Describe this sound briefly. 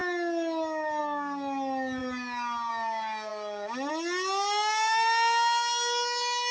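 Darley Champion electromechanical siren sounding a steady tone.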